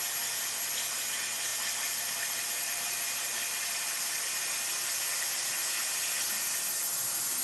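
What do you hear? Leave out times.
DeWalt track saw cutting along its guide rail, trimming a taper off a door's edge, with a Festool dust extractor drawing through the hose.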